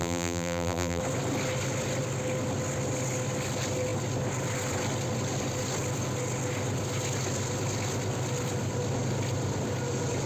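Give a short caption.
Diesel locomotive engine working hard under load as a banker pushing a passenger train up a steep mountain gradient. It is a steady, loud drone with a deep hum and a higher whine held at one pitch.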